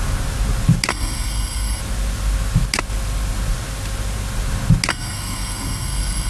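Computer mouse button clicked three times, about two seconds apart, each a short sharp click with a soft knock just before it, over a faint steady background hum.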